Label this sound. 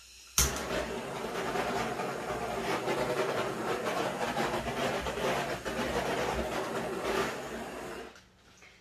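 hair dryer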